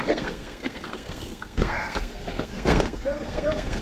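Mountain bike rolling down a rough dirt trail: tyre noise and frame and drivetrain rattle, with sharp knocks about two and three seconds in, under wind noise on the microphone.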